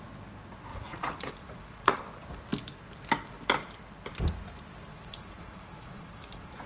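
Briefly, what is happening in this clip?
Spring rolls deep-frying in a wok of oil, a steady bubbling sizzle.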